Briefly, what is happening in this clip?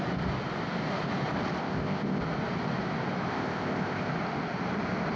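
Perito Moreno Glacier calving.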